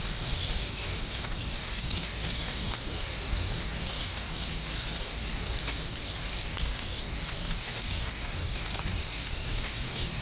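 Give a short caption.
Light rain falling in woodland: a faint, steady hiss with scattered ticks of drops.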